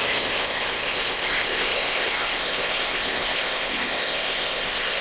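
Steady, high-pitched drone of a tropical forest insect chorus, unbroken, over a soft background hiss.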